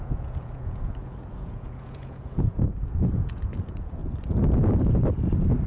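Wind buffeting the microphone, gusting harder about two and a half seconds in and loudest near the end, with a few faint ticks.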